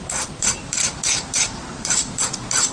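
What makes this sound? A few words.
hand file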